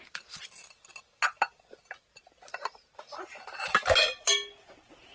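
A metal gelatin ring mold and a ceramic plate clinking and knocking as set gelatin is turned out of the mold: a few light clicks, then a louder clatter with a short ring about three and a half seconds in.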